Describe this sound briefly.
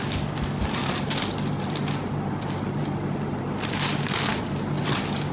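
Soft rustling of a saree and its plastic packaging as it is unpacked and unfolded: a few brief scattered rustles over a faint steady low hum.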